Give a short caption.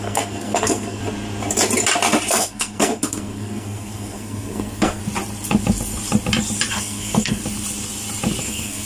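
Plastic spatula scraping and knocking against a nonstick pan while chopped ginger and garlic are stirred in oil: irregular clicks and scrapes.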